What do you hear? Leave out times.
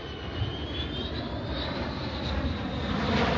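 Fighter jet passing low overhead on approach to land.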